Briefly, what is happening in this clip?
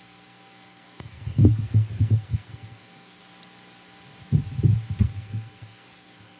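Handling noise from a microphone on its stand.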